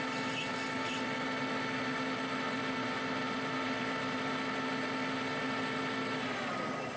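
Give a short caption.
Colchester Bantam metal lathe running with a steady gear whine and hiss while it takes a final finishing cut on a brass bar.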